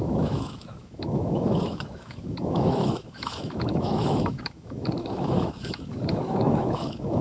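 Wind buffeting the microphone in gusts about a second apart, with scattered light clicks.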